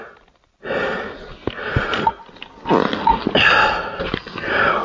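A rider breathing hard and raggedly, roughly one breath a second, close to a helmet microphone, with a few clicks and scuffs of riding gear as he climbs off the motorcycle.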